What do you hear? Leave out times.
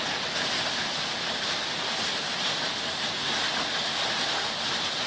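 Heavy rain and hail coming down hard: a loud, steady, dense hiss of downpour, with a few sharper ticks now and then.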